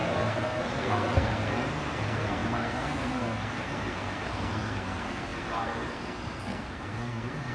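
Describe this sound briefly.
Carom billiard balls being struck with a cue and clicking against each other, heard as a few sharp, isolated clicks.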